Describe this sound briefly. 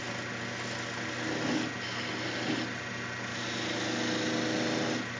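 Wood lathe running with a steady hum while a turning tool cuts into the spinning wooden spoon blank to part it off.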